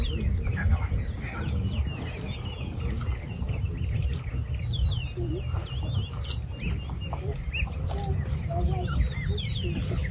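Small birds chirping and calling in many short rising and falling notes, over a steady low rumble.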